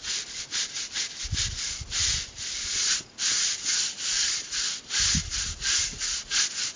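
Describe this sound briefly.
Stiff bristle push broom scrubbing the bark of an ash log in rapid, even back-and-forth strokes, a dry scratching rasp.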